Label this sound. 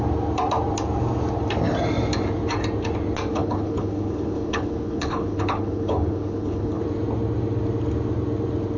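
hex key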